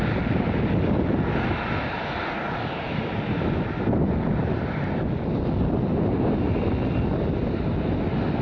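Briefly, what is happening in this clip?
Boeing 737-800's CFM56-7B jet engines running at taxi power, a steady rushing engine noise.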